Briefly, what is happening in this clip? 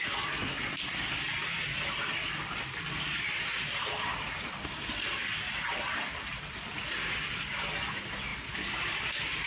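Gulab jamun dough balls deep-frying in hot oil in a wide iron karahi.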